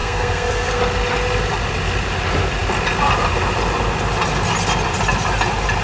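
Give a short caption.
Diesel engine of an earthmoving machine running steadily.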